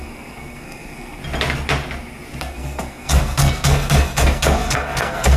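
Chef's knife chopping a root vegetable on a wooden cutting board. A few scattered strikes come first, then from the middle on a quick, even run of about five chops a second, each a sharp knock with a dull thud from the board.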